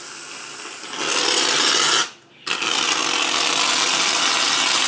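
Aerosol foam can spraying foam in a steady, sputtering hiss: softer at first, loud from about a second in, with a short break about two seconds in before the spraying starts again.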